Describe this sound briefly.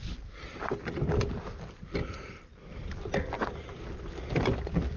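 Gravel bike running over a rough track.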